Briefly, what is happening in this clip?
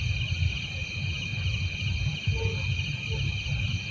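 Night-time insect chorus: several steady high trills at different pitches, with a fainter pulsing trill above them, over a low steady rumble.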